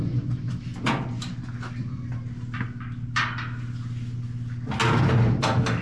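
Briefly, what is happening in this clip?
Sheet-metal cabinet of an Empire RH-35 vented gas heater being shifted and set into place by hand.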